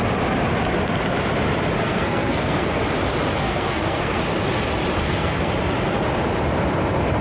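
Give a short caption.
Ocean surf washing steadily onto a sandy beach, with wind on the microphone.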